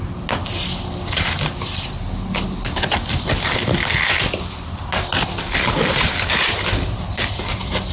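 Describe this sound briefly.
Used triangular detail-sander pads, clogged with stripped paint, dropped one after another onto a pile on a concrete floor: a string of irregular soft papery slaps and rustles.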